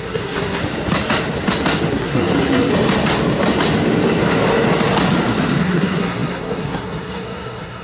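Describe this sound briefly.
R46 subway train pulling out of the station.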